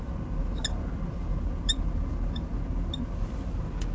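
Felt-tip marker squeaking in a few short, high chirps as it writes on a glass lightboard, with a quiet steady hum underneath.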